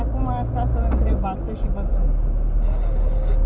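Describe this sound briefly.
Low rumble of a car's engine and road noise heard from inside the cabin while driving slowly. It swells and eases several times, with faint voices talking underneath.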